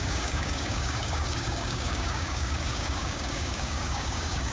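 Water running steadily from a pump-fed garden bird-bath fountain.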